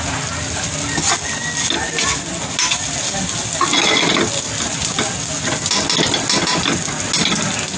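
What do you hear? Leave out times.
Food sizzling in hot oil in a wok as a spatula stirs it, with frequent scraping clicks of the spatula against the pan.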